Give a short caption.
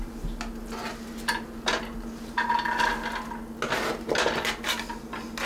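A knife blade scraping diced onions and potatoes across a plastic cutting board and into a frying pan, with scattered rasping scrapes and light taps.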